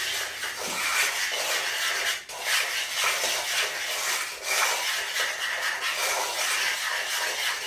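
A cooking utensil stirring and scraping in an electric tagine pot, in soft strokes about once a second over a steady high hiss.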